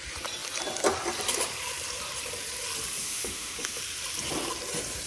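Garlic and hot-sauce seafood-boil sauce sizzling in a stainless steel pot as it is stirred with a wooden spoon: a steady frying hiss with a few light knocks.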